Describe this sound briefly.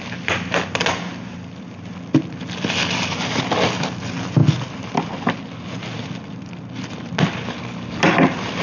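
Black plastic mailer bag crinkling and crackling as hands pull and work it open.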